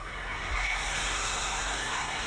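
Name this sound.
ducted fan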